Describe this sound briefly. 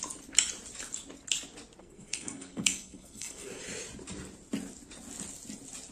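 Close-up chewing with wet, irregular lip smacks and mouth clicks.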